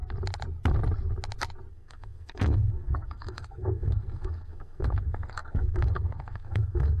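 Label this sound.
canoe paddling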